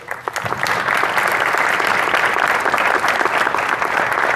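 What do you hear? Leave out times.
Audience applauding with dense hand claps.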